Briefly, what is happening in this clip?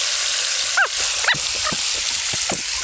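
Shallow creek water running steadily over rocks.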